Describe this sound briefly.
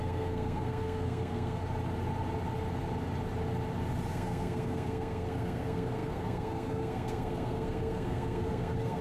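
Running sound inside a 189 series electric train's motor car at steady speed. Wheels rumble on the rail, with the steady hum and whine of its MT54 traction motors and gearing.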